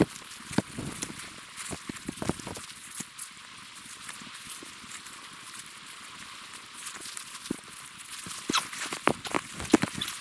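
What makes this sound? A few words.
fabric rustling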